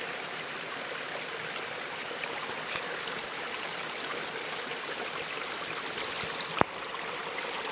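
Small mountain waterfall running steadily over rocks, a continuous splashing rush of clear running water. A single sharp click sounds a little before the end.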